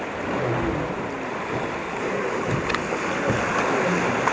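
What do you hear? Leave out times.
Rapids rushing and churning beside a wooden river boat as it runs through whitewater, a steady hiss of fast water.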